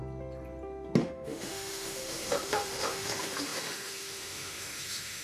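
A sharp knock about half a second in, then tap water running into a stainless steel bowl of cut potato sticks as they are rinsed of starch, with steady splashing.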